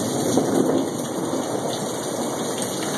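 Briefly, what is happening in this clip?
Thunderstorm.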